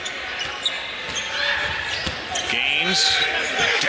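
A basketball being dribbled on a hardwood court, a few scattered bounces, heard quietly over low arena crowd noise with faint voices.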